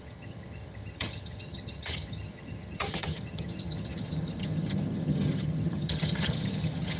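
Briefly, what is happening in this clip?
Machete chopping at a bamboo pole.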